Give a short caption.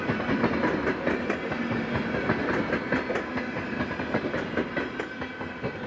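Freight train of covered hopper cars rolling past: a steady rumble of wheels on rail with a fast run of clicks over the rail joints.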